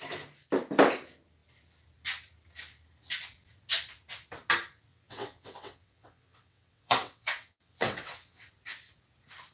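Hammer blows setting rivets down on tractor-seat hardware. A quick run of hard strikes opens, followed by scattered lighter taps and two harder blows near the end.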